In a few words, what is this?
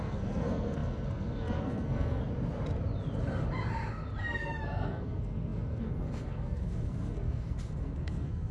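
rooster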